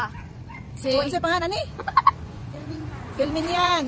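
Women's voices talking and calling out, ending in one long drawn-out vocal sound near the end, with a few short clicks in the middle.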